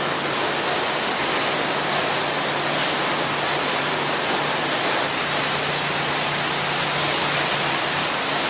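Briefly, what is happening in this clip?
Fixed nozzles spraying water onto a bare car body in a paint-shop pretreatment wash booth: a steady rushing hiss of spray and run-off, with a steady low machine hum beneath.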